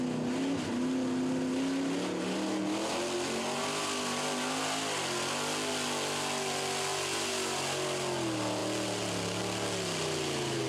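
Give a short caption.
Lifted mud truck's engine revving hard as the truck churns through a mud pit, its revs rising and falling over and over.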